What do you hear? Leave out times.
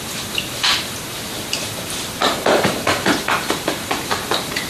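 Hands working oiled skin and hair in a head and face massage, making scattered sharp wet smacks and clicks.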